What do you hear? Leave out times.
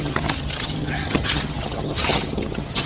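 Footsteps crunching through dry leaf litter on a forest floor, irregular steps throughout, over a steady high-pitched insect chorus.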